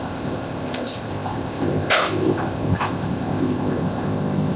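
Metal spoons scraping and clinking on dinner plates a few times, the loudest scrape about two seconds in, over a steady low background hum.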